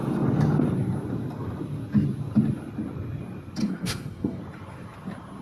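A handful of faint, irregular metallic clicks and taps as a thin steel tool touches the needles of a flat knitting machine's needle beds, the sharpest about three and a half seconds in.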